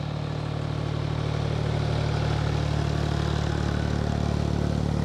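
Ford farm tractor's engine running steadily under load as it pulls a harrow through dry soil. It cuts in abruptly at the start.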